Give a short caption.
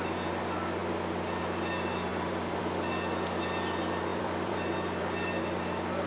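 Steady low mechanical hum from the stationary excursion train, machinery running at an even idle with no change in pitch or level.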